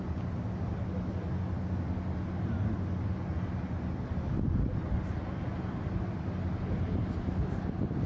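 Wind buffeting the microphone in gusts, strongest about halfway through and near the end, over a steady low hum.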